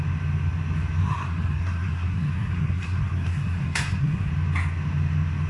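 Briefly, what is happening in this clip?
Kitchen range hood fan running with a steady low drone. Short light clinks of cookware and utensils come now and then.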